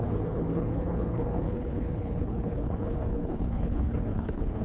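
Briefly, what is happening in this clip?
Aprilia RS660's parallel-twin engine running at steady cruising revs under heavy wind rush.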